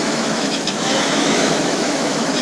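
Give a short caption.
Air-resistance indoor rowing machine worked hard at 2K-test pace.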